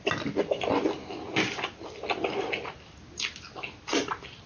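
Close-miked open-mouth chewing and lip smacking while eating fried chicken, in irregular wet clicks and smacks. One sharp smack about four seconds in is the loudest.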